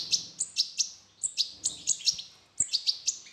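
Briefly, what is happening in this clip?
European goldfinches, an adult with its fledglings newly out of the nest, calling in quick runs of high, twittering chirps with short pauses between bursts.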